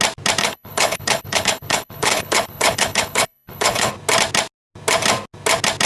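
Manual typewriter keys striking the paper in quick, uneven runs of keystrokes, about three a second. Near the end comes a sharp, louder strike that rings on.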